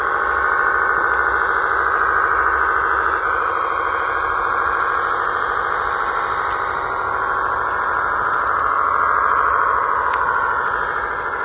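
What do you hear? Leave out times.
Radio-controlled model tractor driving and pulling a disc harrow through soil.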